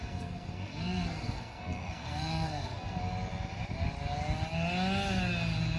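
An engine running steadily, its pitch swinging up and down about once a second.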